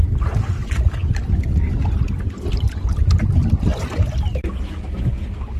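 Seawater splashing and trickling around a boat's stern as someone wades up and climbs aboard by the stern ladder, with scattered light knocks over a low rumble.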